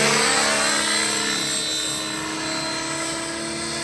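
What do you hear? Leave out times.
Radio-controlled model helicopter flying overhead: a steady, high whining engine-and-rotor note.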